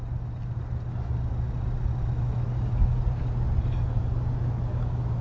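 Steady low mechanical hum over a rumbling urban background.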